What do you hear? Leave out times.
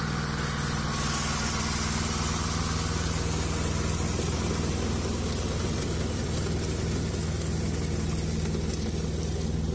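Ferrari 95RS tractor's Lombardini diesel engine running steadily.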